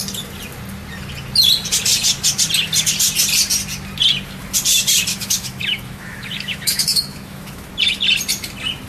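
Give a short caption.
A flock of budgerigars chirping and chattering in quick, high calls.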